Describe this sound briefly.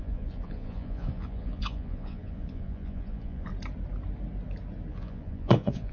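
Close-up chewing and mouth sounds of someone eating rice and braised pork (humba), with scattered small clicks over a steady low hum.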